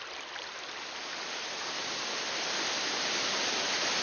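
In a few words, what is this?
waterfall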